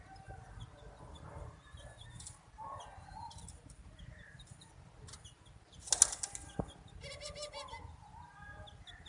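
A white puter dove's wings flap in one brief, loud flurry about six seconds in, followed by a quick run of clicks. Faint chirps and squeaks come and go around it.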